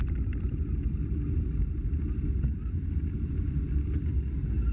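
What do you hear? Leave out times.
Motorcycle engine running steadily while riding, heard from an onboard camera under a heavy low rumble of wind and road.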